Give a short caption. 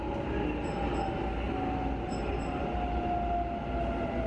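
Keikyu New 1000 series electric train heard from inside the car: a steady rumble of wheels on rail under the whine of its Mitsubishi IGBT-VVVF inverter and traction motors, which slowly falls in pitch as the train slows.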